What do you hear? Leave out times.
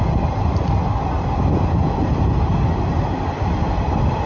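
Running noise of a passenger train heard from inside the car: a steady rumble with a constant hum.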